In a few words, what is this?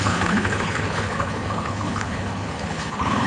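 engine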